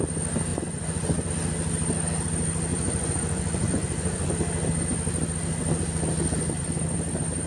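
Fishing boat's engine running steadily under way, a continuous low drone with a fast even pulse, under a steady rushing hiss of water and wind.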